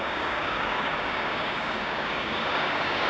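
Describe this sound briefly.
Boeing 787-8 Dreamliner airliner on final approach with its landing gear down.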